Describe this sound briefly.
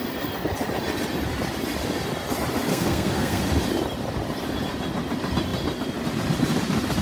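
BNSF freight train passing close by.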